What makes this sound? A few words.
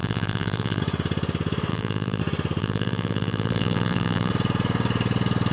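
small engine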